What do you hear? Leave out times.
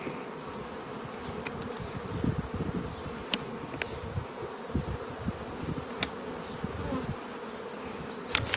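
Honeybees buzzing around the hives as a faint, steady hum.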